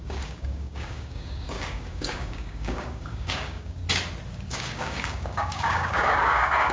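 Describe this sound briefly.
Footsteps and scuffs on a gritty concrete floor as someone walks along a narrow corridor.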